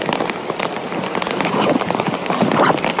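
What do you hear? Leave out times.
Rain pattering on a nylon tent, mixed with the rustle of the tent's mesh door fabric being handled.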